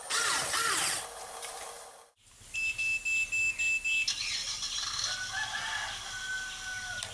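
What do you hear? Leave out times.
Small electric gear motors in a cardboard model grader whirring as they work its blade.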